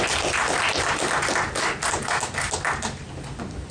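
Light, scattered applause from a small audience, dying away about three seconds in.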